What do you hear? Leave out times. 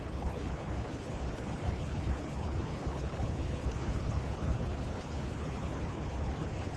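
Steady rushing water noise, even and unbroken throughout.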